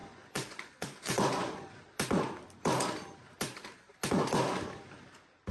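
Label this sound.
gunshot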